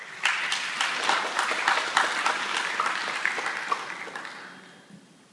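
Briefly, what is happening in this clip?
Audience applause, a dense clatter of many hands clapping.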